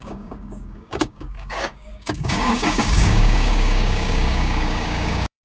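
BMW 320d's N47 four-cylinder turbodiesel starting about two seconds in, rising to a loud peak and then settling into a steady idle after its oil change. A few light clicks come before it.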